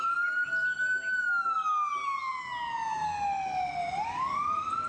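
Ambulance siren sounding a slow wail: the pitch rises for about a second, falls slowly for about three seconds, then rises again near the end, with low road and engine noise beneath.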